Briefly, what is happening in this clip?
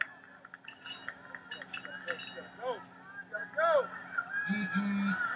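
Distant spectators' voices and shouts at a track meet during a sprint relay.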